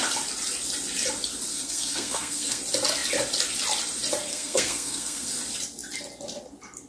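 Water running from a kitchen tap into the sink, with a few light knocks of things being handled; the flow stops about five and a half seconds in.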